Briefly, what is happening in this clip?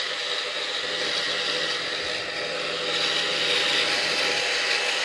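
Handheld hair dryer running steadily, its motor and fan giving a constant whir with a faint hum, blowing warm air over a wet puppy's fur.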